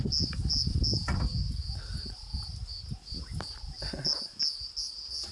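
An insect chirping in a high, even pulse about three times a second, over a low rumbling noise that is strongest in the first half and then fades. A few sharp clicks cut through.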